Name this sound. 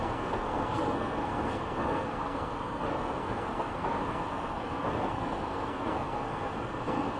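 train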